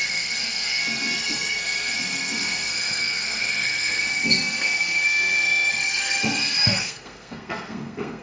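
Hydraulic pump of a 1/14-scale MAN 8x8 hook-lift RC truck whining steadily as the hook arm pushes the container off the back. It cuts off with a clunk about seven seconds in, and a few faint knocks follow.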